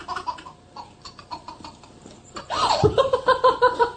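A baby laughing: a short laugh at the start, then, nearly three seconds in, a quick run of high-pitched 'ha-ha-ha' bursts, about five or six a second.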